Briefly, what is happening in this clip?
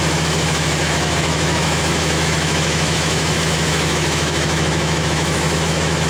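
Sawmill machinery running steadily: a constant low engine hum under an even rushing noise, with no change in pace.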